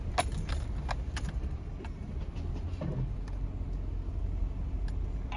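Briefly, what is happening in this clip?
In-cabin sound of a 2019 Subaru Forester driving slowly over a bumpy dirt trail: a steady low rumble of engine and tyres, with scattered clicks and rattles as the car bounces.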